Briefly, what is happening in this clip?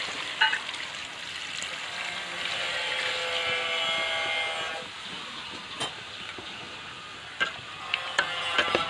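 Fish frying in a metal pot, hissing.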